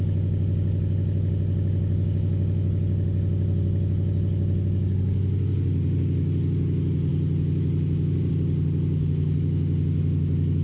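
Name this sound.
car exhaust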